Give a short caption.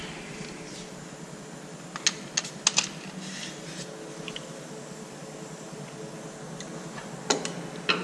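Scattered clicks and metallic clinks of hand tools and parts being handled under a car.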